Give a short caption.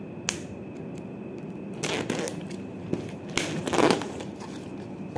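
Clear plastic shrink-wrap being torn and peeled off a cardboard retail box, crinkling in short irregular bursts as the box is turned in the hands.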